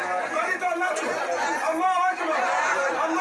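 Speech: a man talking into a microphone, with other voices.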